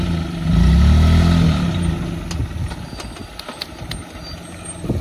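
Small hatchback's engine revving up and down as the car, stuck in loose sand, is pushed free; the revs rise and fall twice, loudest about half a second in, then die away.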